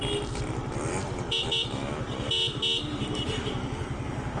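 Keeway K-Light motorcycle engine running steadily in traffic, with a vehicle horn giving two pairs of short beeps in the middle.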